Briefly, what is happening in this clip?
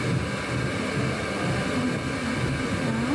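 Handheld hair dryer running steadily: an even rush of air with a faint high motor whine.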